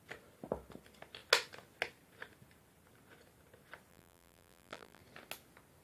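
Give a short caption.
Irregular clicks and knocks of plastic and metal parts of a Panasonic EY7880 cordless SDS drill being handled and pulled apart by hand.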